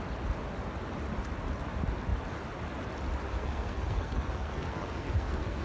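Steady rushing of the Firehole River's shallow flowing water, with low wind buffeting on the microphone.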